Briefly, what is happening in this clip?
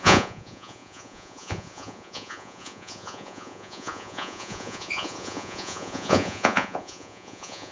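Shirts being pushed into a Bosch Logixx WAS32461 washing machine's drum: fabric rustling with scattered clicks and knocks against the drum.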